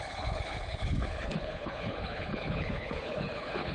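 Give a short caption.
Electric motor and gearbox of a 1/10-scale RC crawler truck whining steadily as it crawls over an obstacle.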